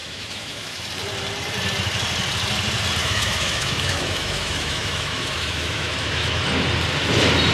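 A motor vehicle's engine and road noise, growing steadily louder as it approaches.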